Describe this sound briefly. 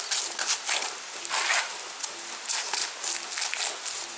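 Sneakers scuffing and stepping on asphalt in quick, irregular bursts as two people shift, lunge and crouch.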